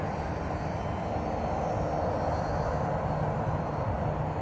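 Electric motor and propeller of a small model airplane flying overhead, a steady drone.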